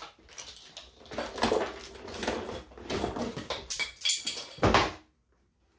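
A cardboard box and its packaging being handled, tipped and shaken: continuous rustling and scraping with sharp knocks, stopping suddenly near the end.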